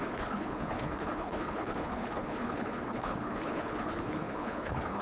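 Scattered, faint, single clicks of a computer mouse and keyboard, a dozen or so spread unevenly, over a steady background hiss.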